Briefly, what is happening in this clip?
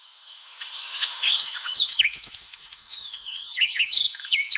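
Nightingale singing.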